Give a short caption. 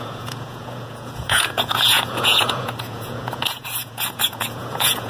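Hands handling a tactical flashlight.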